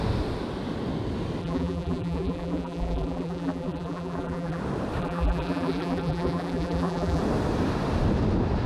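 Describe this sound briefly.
Ocean surf breaking and washing up the beach, with gusty wind buffeting the microphone.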